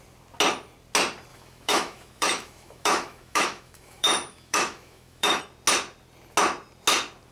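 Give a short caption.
Team striking on an anvil: a hand hammer and a sledgehammer take turns hitting a red-hot steel hammer-head blank.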